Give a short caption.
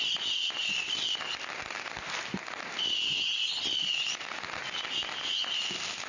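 Consumer fireworks going off without a break: dense crackling and sharp pops that begin abruptly, with a high shrill whistle recurring many times throughout.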